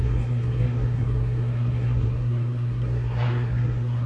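Steady low hum under even background noise, with one faint brief swish about three and a half seconds in.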